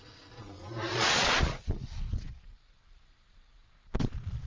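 Firework rocket fired from a homemade drain-pipe launcher: a rushing whoosh builds about a second in as it launches, trailing off into crackles. Near the end a single sharp bang as the rocket bursts.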